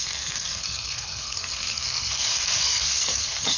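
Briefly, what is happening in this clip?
Food sizzling and frying in hot oil in a cooking pot, with stirring.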